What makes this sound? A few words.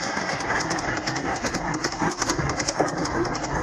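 applause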